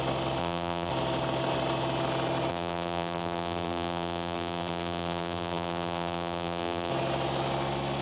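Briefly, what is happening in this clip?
An engine running steadily at an unchanging pitch.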